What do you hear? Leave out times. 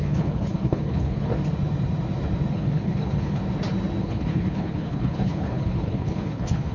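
Cabin noise of an Airbus A321-200 taxiing slowly: a steady low rumble with faint steady high tones above it and a few light clicks.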